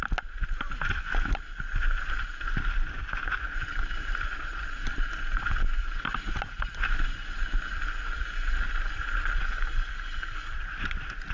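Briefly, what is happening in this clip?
Mountain bike descending a rough enduro trail, heard from a camera mounted on the bike or rider: a continuous rumble of tyres and wind with a steady high buzz, broken by frequent sharp knocks and rattles as the bike hits bumps.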